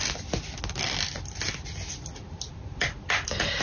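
Hands handling a plastic energy-drink powder tub: faint scraping and rustling, with a couple of sharp clicks about three seconds in.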